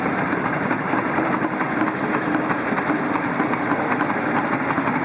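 Several vintage motorcycle engines idling together, a dense, steady, loud mix of running engines.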